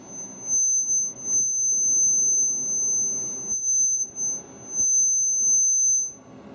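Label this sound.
laptop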